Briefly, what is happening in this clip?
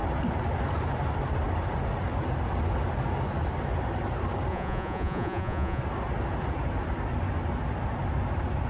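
Steady road-traffic noise from vehicles crossing the highway bridge overhead, with a constant low hum.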